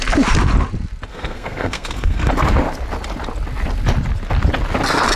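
Full-suspension mountain bike descending a rough rocky trail: tyres crunching over dirt and rock with knocks and rattles from the bike, a few loud knocks in the first second, then quieter rolling and clattering.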